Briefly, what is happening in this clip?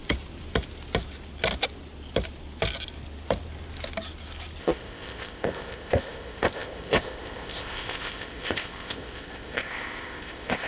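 Wolf Valley Forge Trekker axe chopping and splitting small pieces of dead wood against a log.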